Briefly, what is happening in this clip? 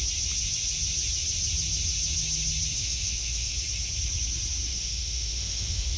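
A steady, high-pitched chorus of insects with a fine rapid pulsing, over a low rumble.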